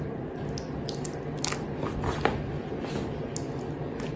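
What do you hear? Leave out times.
Silicone spatula stirring and scraping a thick, lumpy rice mash in a plastic tub: irregular soft squelches and sharp little clicks against the plastic, over a steady low hum.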